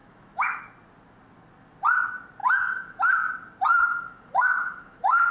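African grey parrot calling: one call about half a second in, then a quick run of six short, evenly spaced calls, each sweeping sharply up in pitch and then holding steady.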